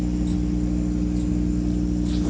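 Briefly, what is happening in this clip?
A 50 W CO2 laser engraver running a job: its air-assist compressor, cooling-water pump and exhaust fan make a steady electrical hum, with a couple of brief ticks as the laser head moves.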